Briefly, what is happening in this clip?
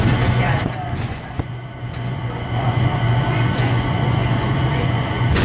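Cabin noise of the Changi Airport Skytrain, a rubber-tyred automated people mover, running along its guideway: a steady low hum with a thin high whine on top.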